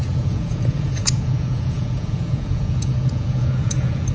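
A few light, scattered clicks from a zirconium magnetic fidget with Teflon pads being handled and its pieces knocked together, over a steady low hum.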